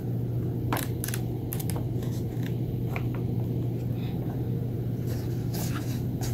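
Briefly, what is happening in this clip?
Pages of a paperback coloring book being turned by hand, paper rustling and flapping in many short brushes over a steady low hum.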